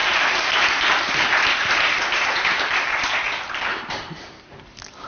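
Audience applauding, a dense patter of many hands clapping that dies away about three and a half seconds in.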